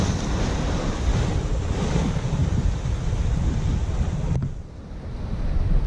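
Sea swell surging and breaking in foam against the foot of a rock cliff, with wind buffeting the microphone. About four and a half seconds in the sound drops abruptly and comes back up a second later.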